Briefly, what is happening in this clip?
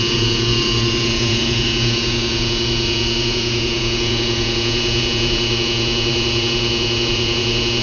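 Dropmaster DM12 sprinkler-draining vacuum pump running steadily, a constant hum with a high whine above it, as it pulls vacuum on the sprinkler pipe.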